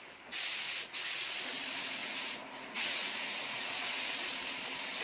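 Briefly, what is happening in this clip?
Gravity-feed compressed-air spray gun spraying candy-red 2K urethane paint.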